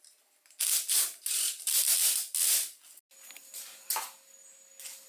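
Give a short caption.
Screws being driven into a motor housing with a screwdriver.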